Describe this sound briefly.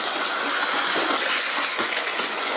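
Pull-back toy train cars' spring motors whirring as the cars run along a plastic track, their small wheels rattling on the plastic. Many sharp clacks come through as the cars knock into each other and into the track's sides.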